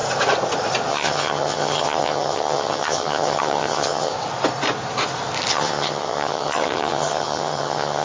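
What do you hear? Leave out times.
Hands working a hood release cable through a car's radiator support: scattered light clicks and taps of the cable and nearby parts being handled, over a steady background hum.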